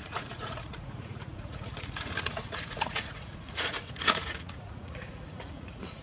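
Dry leaves and litter rustling and crackling as macaques move and pick through them, a cluster of crackles in the middle, loudest a little past three and a half seconds in.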